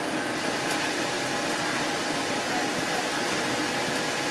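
Steady hum and hiss inside an InterCity 125 (HST) passenger coach as the train moves off slowly: the coach's air conditioning with the train's low running noise.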